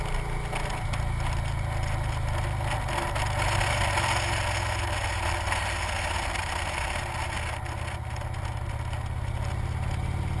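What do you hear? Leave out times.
Victory motorcycle's V-twin engine running at road speed, heard from the bike with wind rush over the microphone; the engine's pitch rises and falls a few times.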